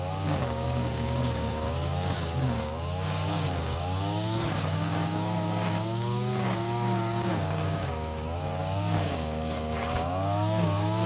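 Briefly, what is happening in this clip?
Mitsubishi TL33 two-stroke brush cutter running with barbed nylon trimmer line, cutting tough old goosegrass. The engine pitch keeps rising and falling as the line bites into the grass, with a hiss of the spinning line over it.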